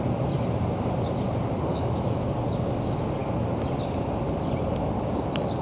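Steady outdoor background noise with a low rumble, with short high chirps of small birds scattered throughout.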